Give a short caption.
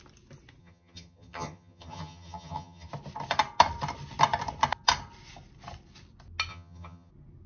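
Kitchen handling sounds: a run of sharp clicks and knocks.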